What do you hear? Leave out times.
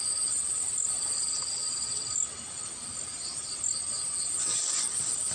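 Insects chirping steadily in grass.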